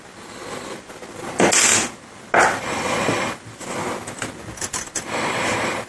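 Small steel lock pins handled with metal tweezers during disassembly of a lock cylinder. There is a short rattle near two seconds in, then a sharp click followed by about a second of scraping, then light clicks and rustling.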